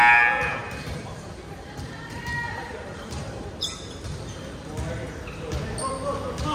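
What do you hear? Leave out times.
Indoor volleyball game in a reverberant gym: sharp knocks of ball contacts and play on the hardwood.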